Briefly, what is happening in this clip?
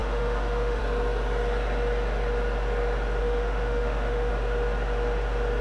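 Steady electrical hum of running bench equipment with a constant mid-pitched whine.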